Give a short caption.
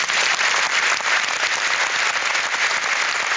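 A large audience applauding.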